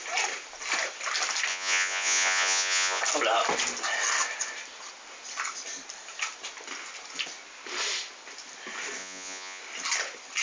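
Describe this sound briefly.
Staffordshire bull terrier making soft vocal noises in short, scattered bursts as it begs for a share of its owner's snack.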